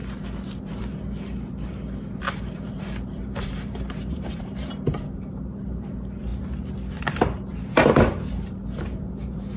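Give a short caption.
Chef's knife chopping through the base of a cooked corn cob onto a wooden cutting board.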